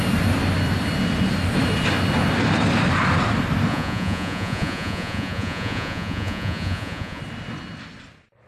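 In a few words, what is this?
freight train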